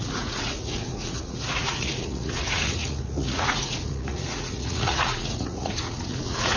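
Gloved hands kneading and tossing flaked striped bass meat with seasonings in a ceramic bowl: faint, soft squishing and rustling strokes about every half second to a second, over a low steady hum.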